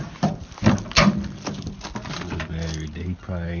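Car door latch clicking as the chrome exterior handle is pulled, with one sharp metallic clunk about a second in as the door releases. A man's voice follows in the second half.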